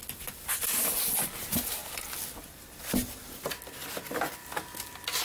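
Pages of an old printed book being handled: paper rustling and a hand brushing over the pages, with scattered small taps and one sharper knock a little past the middle.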